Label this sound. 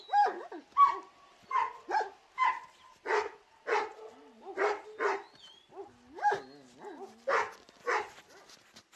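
dog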